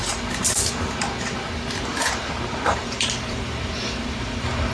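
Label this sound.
dog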